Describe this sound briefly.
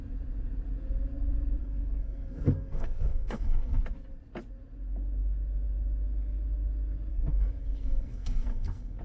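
Car driving slowly, heard from inside the cabin: a steady low rumble of engine and road.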